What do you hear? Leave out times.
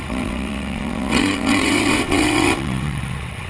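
Single-cylinder 450cc four-stroke sport quad engine, heard on board, revving hard through the gears.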